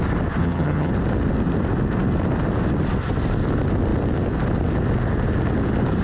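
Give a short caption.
Electric scooter riding at speed, heard from beside its wheel: wind buffeting the microphone over steady tyre and road noise.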